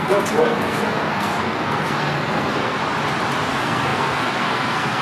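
Steady background noise of street traffic, even and unchanging, with a single spoken word about half a second in.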